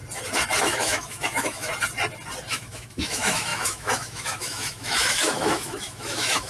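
Packing peanuts rustling and scraping in a cardboard box as hands dig through them, in quick irregular bursts. Near the end, bubble wrap rustles as a wrapped package is lifted out.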